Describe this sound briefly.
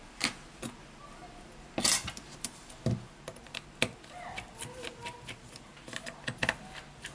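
Small, irregular metal clicks and taps: a precision screwdriver and tweezers working the tiny frame screws of a smartphone, with screws set down on a silicone repair mat.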